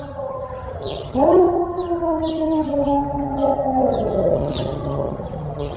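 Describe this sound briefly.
Wolf howling.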